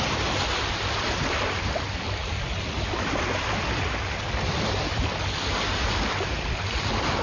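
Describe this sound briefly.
Sea waves washing onto the shore.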